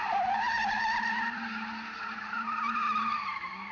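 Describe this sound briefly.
BMW E30 doing a burnout, its rear tyres squealing continuously with a wavering pitch.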